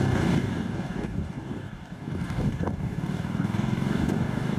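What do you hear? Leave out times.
Sears 600 garden tractor's small engine running as the tractor pushes dirt with its front blade, the engine note rising and falling.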